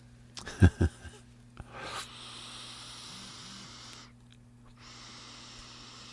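A lighter clicking about half a second in, then long steady breathy hissing as a hit is drawn from a freshly packed cannabis bowl, broken once by a short pause about two-thirds of the way through.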